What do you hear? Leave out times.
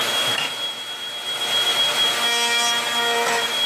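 Table-mounted router running, its bit cutting a radius along the edge of a multiplex plywood slingshot frame.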